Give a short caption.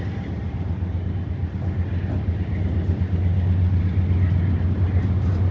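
Diesel freight train rolling past close by: CSX locomotives and autorack cars with a steady low rumble and the clatter of wheels on rail.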